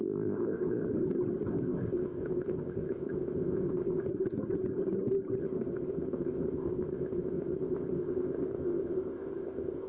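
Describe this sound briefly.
Muffled underwater gurgling and rumbling of scuba divers' exhaled regulator bubbles, heard through an underwater camera housing.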